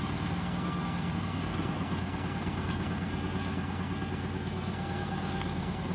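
392 Hemi (6.4-litre) V8 idling steadily just after start-up, through an exhaust that is stock apart from a mid-muffler delete, with the factory active exhaust.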